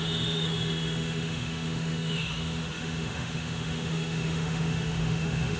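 Coil tattoo machine buzzing steadily as its needle works ink into practice artificial skin, with a higher ringing that comes and goes.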